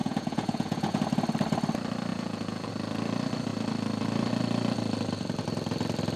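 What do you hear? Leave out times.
Combustion engine of a large RC Hawker Hurricane model running.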